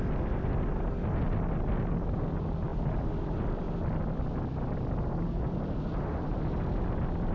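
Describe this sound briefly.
A vehicle engine running steadily at road speed, with wind rushing over the microphone.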